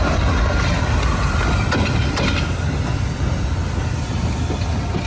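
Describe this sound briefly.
Passenger train coaches rolling slowly past on the rails: a low rumble with sharp wheel clicks.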